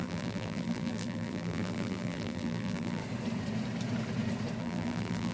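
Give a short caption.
Steady low hum of a stainless steel pot of chicken and potatoes cooking on the stove, with a few sharp clinks and knocks of a ladle against the pot.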